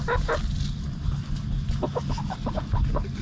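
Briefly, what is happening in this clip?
Backyard hens clucking.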